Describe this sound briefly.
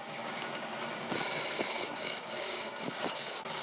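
Wood-lathe turning tool cutting into a large spinning wooden blank: a loud, hissing scrape of steel on wood, broken by many short pauses as the tool eases off the cut.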